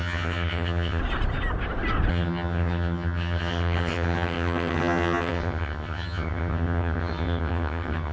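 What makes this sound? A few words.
birds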